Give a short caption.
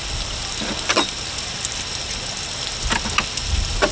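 Fillet knife slicing the bloodline out of a blackfin tuna loin on a plastic fish-cleaning table, with a few sharp clicks of the blade against the board, two of them loud, over a steady hiss and low rumble.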